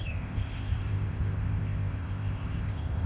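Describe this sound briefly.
Steady low outdoor rumble with a bird chirping now and then in short clusters of quick falling notes.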